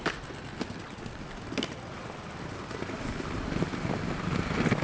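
Aggressive inline skate wheels rolling over concrete, with a few sharp clacks. The rolling rumble grows louder over the last second or two.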